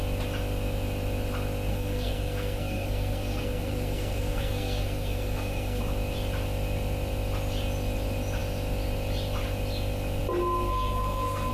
Unnamed Road, Dorchester, UK - New Barn Morning Meditation Pt3
This upload captures the end of the morning sitting, the bells sounding to invite participants to stand, bow and leave the room together. Participants are in noble silence as they leave (a period of silence lasting from the evening sitting meditation at 8.30pm to breakfast at 8.30am). (Sennheiser 8020s either side of a Jecklin Disk on a SD MixPre6)
October 2017